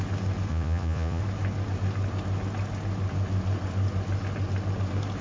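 A pot of instant noodle soup boiling on the hob, bubbling over a steady low hum.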